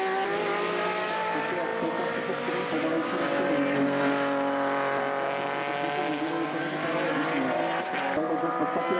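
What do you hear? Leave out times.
GT race car engines at full throttle, in a series of short shots.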